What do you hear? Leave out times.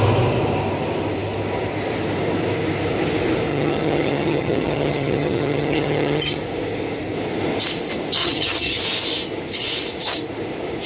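Diesel-hauled passenger train passing on the adjacent track.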